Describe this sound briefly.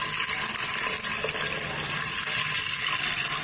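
Water being poured into the inner pot of an electric pressure cooker on top of beans.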